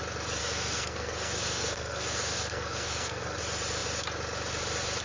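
Sparmax Max-3 dual-action airbrush spraying paint in repeated short passes: a hiss that starts and stops about seven times. Under it runs the steady hum of the Sparmax ARISM AC66HX oil-less compressor.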